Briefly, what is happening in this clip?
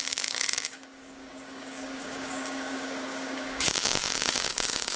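Electric arc welding on heavy steel, the blade ball mount of a Caterpillar D5C dozer.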